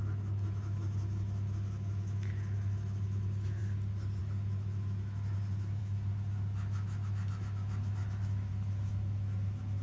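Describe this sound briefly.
Graphite pencil drawing on paper: intermittent short scratching strokes, over a steady low hum.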